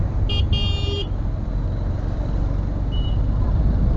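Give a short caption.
Riding noise of a Honda Hornet 2.0 motorcycle in city traffic: a steady low rumble of wind and road on the camera microphone.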